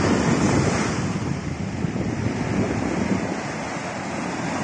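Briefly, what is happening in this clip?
Choppy Caspian Sea surf washing and breaking over shoreline rocks, with wind buffeting the microphone.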